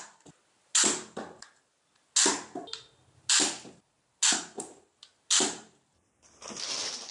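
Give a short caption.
A spring-powered plastic toy dart rifle firing at a stack of plastic blocks.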